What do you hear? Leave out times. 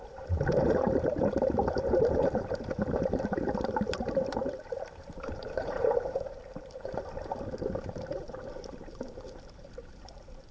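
Water sloshing and bubbling as heard underwater, muffled, under a steady hum.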